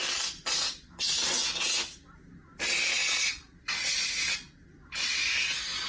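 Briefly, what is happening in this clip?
Hair product sprayed onto hair from a spray bottle in about nine hissing bursts.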